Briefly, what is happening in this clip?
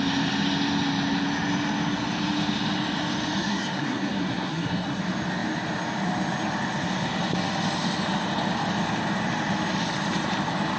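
Airbus H125 helicopter's Arriel 2D turboshaft running on the ground with its rotor system turning, a steady turbine and rotor noise.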